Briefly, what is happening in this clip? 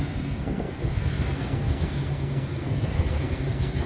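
A long freight train's container wagons roll past close by: a steady, loud rumble with clickety-clack from the wheels.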